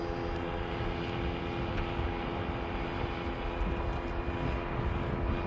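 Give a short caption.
Powered paraglider's (paramotor's) engine and propeller droning steadily in flight, an even, unchanging tone.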